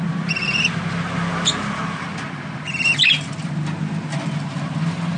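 Budgerigars calling: a few short, high chirps and squawks, the loudest and sharpest about halfway through. A steady low hum runs underneath.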